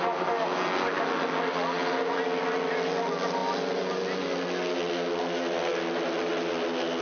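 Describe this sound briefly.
Several 500cc solo sand-racing motorcycles running flat out together, their overlapping engine notes drifting up and down as they race.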